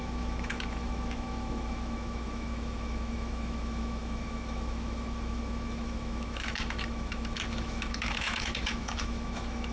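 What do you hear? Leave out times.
Computer keyboard typing in short bursts.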